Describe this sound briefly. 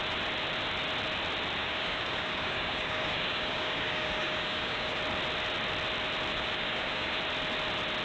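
Onboard sound of a ParkZone F-27C Stryker RC flying wing in flight: heavy, steady wind rush over the camera's microphone with the electric motor's whine as one steady high tone, the throttle held nearly constant.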